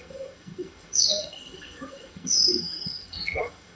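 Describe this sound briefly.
A metal spatula scraping around an iron kadhai as chopped tomatoes and onions are stirred. There are about five strokes, each with a short high squeak that falls in pitch.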